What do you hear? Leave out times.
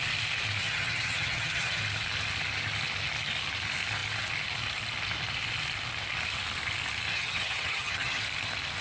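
Bacon and eggs sizzling in a cast iron skillet: a steady frying hiss.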